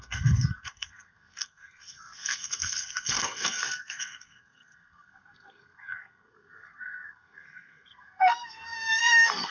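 A dog left tied up alone crying out: a sharp yelp about eight and a half seconds in, then a high, wavering whine lasting about a second, the distress of a dog that thinks its owner has gone. Earlier there is a short stretch of rustling.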